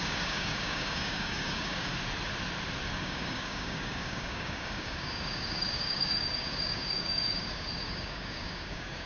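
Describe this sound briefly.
A train running on the rails, its wheels giving a thin, high, steady squeal that comes and goes over a low rumble.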